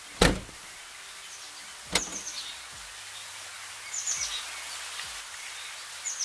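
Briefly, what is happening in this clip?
A small Suzuki hatchback's door clunking.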